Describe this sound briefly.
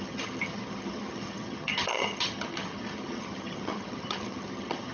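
Wooden rolling pin rolling dough on a countertop, with scattered wooden clicks and knocks as the pin and its handles are set down, lifted and shifted.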